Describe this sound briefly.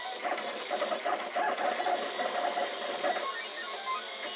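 Desktop 3D printer running, its stepper motors whirring and buzzing in short tones that shift in pitch as the print head darts about.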